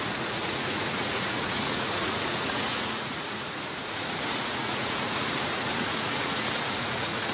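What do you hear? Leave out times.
Floodwater rushing through a swollen river channel.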